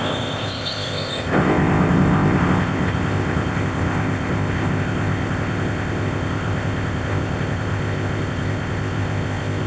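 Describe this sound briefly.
Passenger train running slowly through a station, heard from an open viewing car.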